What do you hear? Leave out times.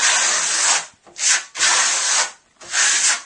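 A plastering trowel scraping sanded lime plaster (Marmorino KS) across a wall in long strokes.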